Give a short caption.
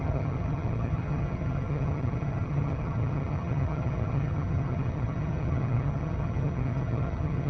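Twin turbofan engines of a Beechcraft Premier I jet at taxi power, heard from inside the cabin as a steady rumble with a thin high whine.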